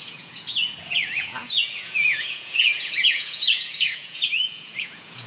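A chorus of small birds chirping and twittering: many short, high, quick calls sweeping up and down and overlapping one another.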